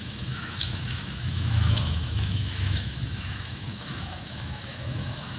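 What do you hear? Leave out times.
Tofu slabs sizzling as they shallow-fry in oil in a nonstick pan, a steady frying hiss. A few sharp clicks of wooden chopsticks against the pan come through as the golden-browned pieces are turned over.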